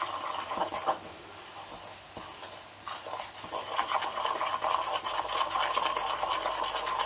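Fingers mixing flour and milk into a batter in a bowl: a continuous rubbing and scraping with many small ticks, getting louder about three seconds in.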